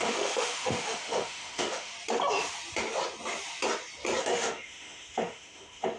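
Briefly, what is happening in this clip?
Metal spatula stirring vegetables frying in a metal kadai, scraping and clinking against the pan many times.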